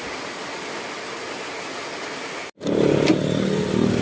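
A steady hiss, then, after an abrupt cut a little under three seconds in, a vehicle engine running with street traffic, much louder.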